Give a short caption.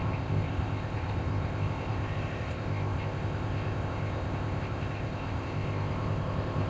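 Frick circular sawmill blade cutting through a red oak log: a steady rasping over the constant hum of the mill's power.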